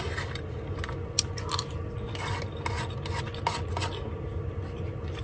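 Plastic spoon scraping and tapping in a paper bowl in short strokes while food is scooped and eaten, over a steady low hum.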